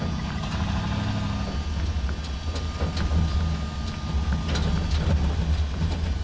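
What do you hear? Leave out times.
Truck engine driving through a concrete parking structure.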